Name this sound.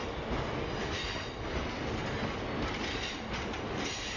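freight train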